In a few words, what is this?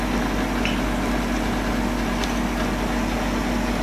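room hum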